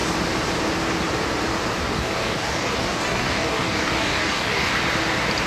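Steady harbour quayside ambience: an even rumble and hiss with a faint low hum, unchanging throughout.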